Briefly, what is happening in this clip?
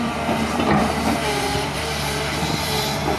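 Caterpillar 320D excavator's diesel engine running steadily under load while the bucket digs into soil.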